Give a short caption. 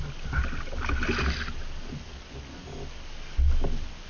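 Knocks and water splashing around a fishing kayak as a bull redfish is let go over the side, over a low rumble.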